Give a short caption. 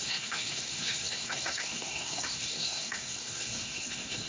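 Water spraying from a garden-hose spray nozzle onto trays of live sphagnum moss: a steady soft hiss with scattered light ticks of droplets.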